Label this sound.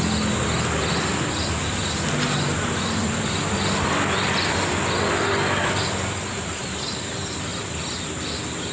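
insects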